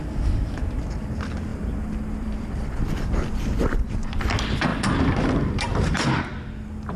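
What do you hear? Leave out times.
Semi truck's diesel engine running, with a dense series of clunks and rattles over it for most of the time.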